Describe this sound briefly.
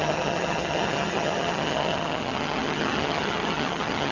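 Subway train running in a tunnel, heard from inside the car: a steady rumble and running noise.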